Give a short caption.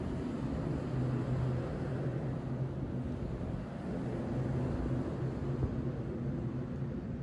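Downtown street traffic.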